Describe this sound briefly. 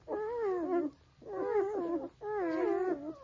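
A nursing German Shepherd puppy crying.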